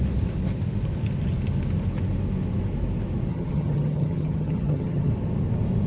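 Steady low rumble of a moving vehicle's engine and road noise during a ride through city streets.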